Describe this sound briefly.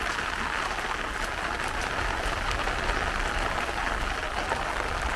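Light rain falling steadily on an umbrella, a constant hiss of many small drop ticks.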